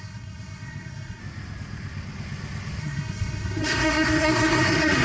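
Approaching diesel locomotive and train, the rumble of engine and wheels growing steadily louder; about four seconds in the locomotive's horn sounds one long, steady blast that is still going at the end.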